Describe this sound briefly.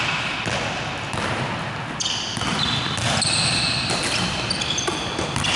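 Basketball bouncing and thudding on an indoor court, with many quick knocks and sneakers squeaking in short high-pitched chirps as players run and cut.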